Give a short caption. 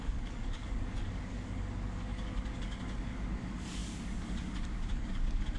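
Inside a Solaris Urbino 12 city bus: steady engine and road rumble.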